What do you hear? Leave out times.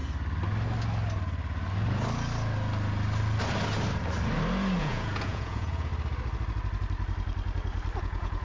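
Polaris Ranger XP 1000 side-by-side's twin-cylinder engine running as the machine pulls away over a dirt track.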